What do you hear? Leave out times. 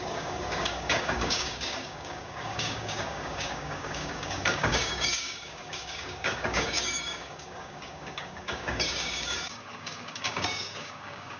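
Flywheel-driven mechanical power press running and cutting steel flat bar into blanks, with repeated sharp metal clanks as the ram strikes and cut pieces and bars clink against each other.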